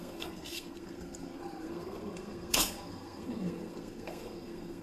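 Wooden spatula stirring yogurt into thick spinach gravy in a metal pan, with light clicks and one sharp knock on the pan a little under three seconds in, over a steady low hum.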